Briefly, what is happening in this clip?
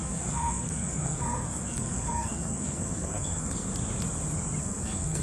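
Outdoor ambience: a steady high-pitched insect drone with birds chirping now and then.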